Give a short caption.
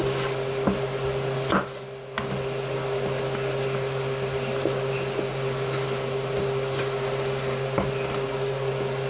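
Chef's knife cutting a green bell pepper on a wooden cutting board.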